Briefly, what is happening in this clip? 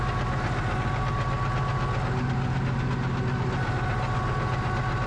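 Farm tractor's diesel engine running steadily at constant revs, with a faint steady whine over the engine note.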